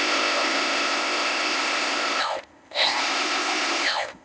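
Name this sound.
rotary hammer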